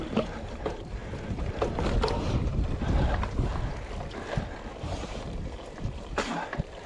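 Mountain bike riding down a rough trail: wind rumbling on the microphone, with scattered clicks and rattles from the bike over the ground.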